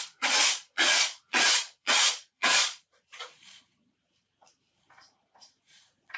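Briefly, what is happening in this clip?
Handwork on a wooden workbench.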